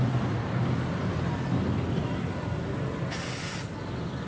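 A vehicle engine running with a steady low hum, and a short burst of hissing air about three and a half seconds in.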